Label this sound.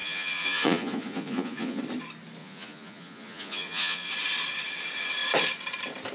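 DC motor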